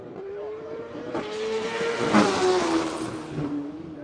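Racing motorcycle engine at high revs passing by: its note holds and climbs slightly as it approaches, is loudest with a rush of noise a little past halfway, then drops in pitch as it goes away.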